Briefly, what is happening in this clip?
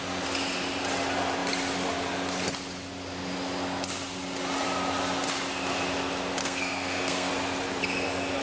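Badminton hall ambience: a murmur of voices over a steady low hum, broken by scattered sharp clicks and knocks, about eight across the stretch.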